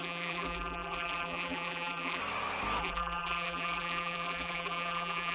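Hand-held hair dryer running steadily on a wet puppy's coat: a rush of air with a steady motor whine. It cuts off abruptly near the end.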